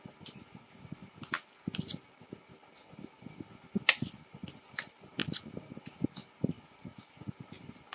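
Tarot cards being handled and dealt onto a wooden table: a string of soft taps and rustles at irregular intervals, with a few sharp card snaps.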